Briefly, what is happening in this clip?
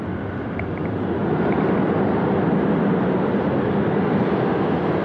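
New York City subway train running.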